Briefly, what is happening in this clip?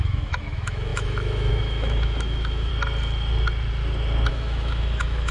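Small motor scooter running at low riding speed, with a steady low rumble from the engine and wind on the microphone. Light ticks and rattles come at irregular intervals throughout.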